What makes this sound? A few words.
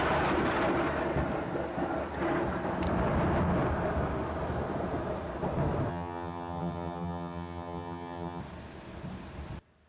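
thunder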